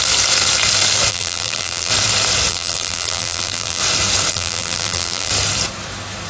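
Freshly added chopped onions sizzling in hot oil in a steel pot, with small pops of spattering oil. Near the end the sizzle drops sharply to a quieter, steady hiss.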